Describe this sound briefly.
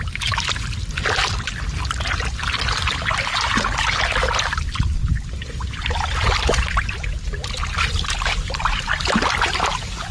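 Hands and legs sloshing and squelching through thick liquid mud, with irregular wet splashes over a low steady rumble.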